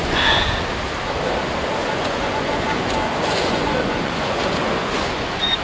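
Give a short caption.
Steady surf and wind noise at the water's edge.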